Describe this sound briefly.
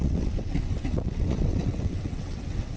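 Indian Railways passenger coaches rolling past: a steady rumble with a continuous clickety-clack of wheels over the rail joints.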